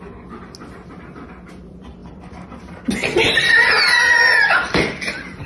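A baby's high-pitched whining cry, about two and a half seconds in and lasting nearly two seconds, as she screws up her face at the sour taste of a lemon.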